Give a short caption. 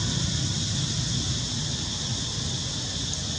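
Steady outdoor background: a low rumble like distant road traffic under a constant high-pitched drone.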